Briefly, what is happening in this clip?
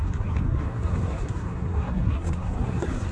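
Kayak paddle strokes dipping into and splashing through calm harbour water, under a steady rumble of wind on the microphone.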